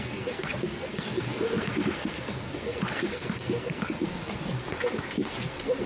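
Greater sage-grouse males strutting on a lek: a steady run of overlapping short, low pops from their inflated chest air sacs, with sharper clicks scattered among them.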